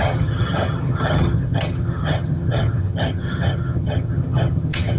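A dog panting faintly, about two breaths a second, with two sharp clicks of pet nail clippers cutting a small dog's nails.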